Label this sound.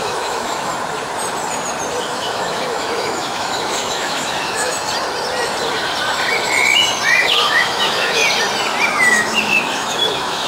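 bird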